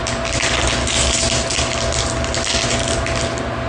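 Small clear plastic candy wrapper crinkling in quick, light clicks, dying away near the end.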